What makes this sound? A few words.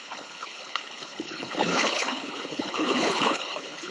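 wading footsteps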